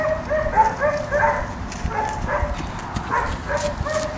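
Dutch Shepherd yipping and whining in a quick run of short, high-pitched cries, a few each second.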